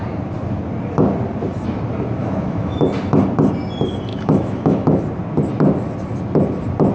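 A stylus tapping and scraping on the glass of an interactive display as words are written: a single sharp click about one and a half seconds in, then a quick, uneven run of a dozen or so clicks through the second half.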